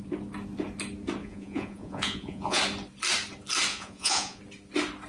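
Crisp crunching and chewing of raw vegetable, close to the microphone: a run of short, sharp crunches that is loudest from about two and a half to four and a half seconds in, over a faint steady hum.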